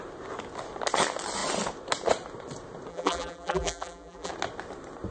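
Plastic bait bag of soft-plastic grubs crinkling as it is handled, in irregular crackles with a longer rustle about a second in.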